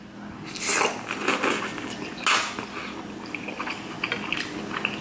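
A man eating instant ramen noodles with a metal fork: chewing and mouth noises, with a sharp click of the fork against the plate about two and a half seconds in.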